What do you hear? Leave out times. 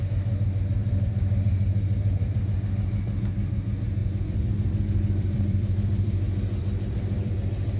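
Engine of a lifted 1990 Chevrolet Suburban idling steadily: a low, even engine note that holds without revving.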